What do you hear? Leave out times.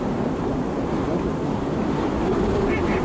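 Ducks quacking in several quick runs of rapid, evenly spaced quacks, over a steady bed of wind and water noise.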